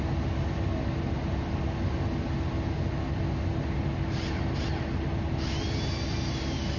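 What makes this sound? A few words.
ship machinery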